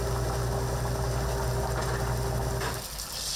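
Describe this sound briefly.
Food sizzling on a hot griddle, in stretches of hiss that start and stop abruptly.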